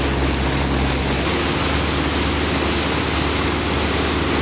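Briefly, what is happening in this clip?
Small motorboat under way at speed: a steady engine drone under the hiss of spray and wake, with wind on the microphone.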